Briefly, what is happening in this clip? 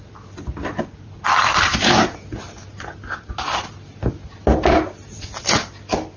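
Chef's knife dicing sweet peppers on a plastic cutting board: irregular sharp taps of the blade against the board, in quick runs and single strokes.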